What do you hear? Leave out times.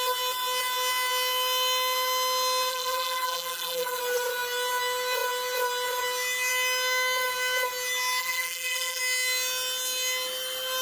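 A small high-speed power tool running steadily with a high whine.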